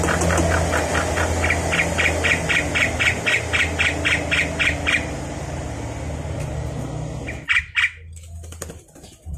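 Javan myna calling in a fast, even string of short notes, about four a second, for some five seconds, then two louder calls about seven and a half seconds in.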